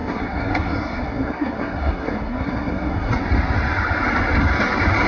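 Class 150 diesel multiple unit approaching, its diesel engines and wheels on the rails growing steadily louder as it nears.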